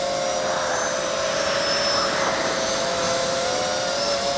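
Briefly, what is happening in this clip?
Thorax hexacopter's six Multistar Elite 2204 2300KV brushless motors driving Gemfan 5030 three-blade props: a steady buzzing whine of several close pitches over rushing air noise.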